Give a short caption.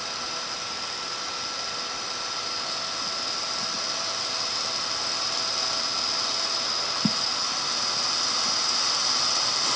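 Steady hiss with faint, even hum tones under it: the background noise of an old tape recording with no narration, broken by a couple of faint clicks.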